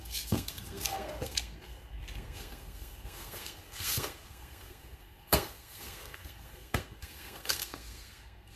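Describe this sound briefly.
Rustling, crinkling and tapping as a foil document wallet, a fabric fire-resistant pouch and a paper slip are handled.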